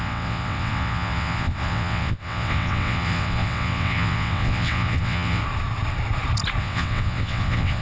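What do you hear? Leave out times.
Steady rush of wind over a helmet-mounted camera, with tyre noise on wet asphalt, as a bicycle coasts downhill at speed. Past the two-thirds mark, a run of sharp clicks and knocks joins in.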